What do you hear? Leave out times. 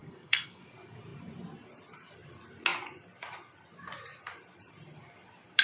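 A spoon clinking against a ceramic bowl while scooping cream: about five faint, sharp clinks.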